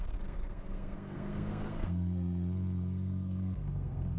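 Suzuki Samurai's small four-cylinder engine pulling hard under load on sand, steady and loud. A heavy rush of wind and driving noise covers the first two seconds, and the engine note jumps abruptly to a new pitch about two seconds in and again near the end.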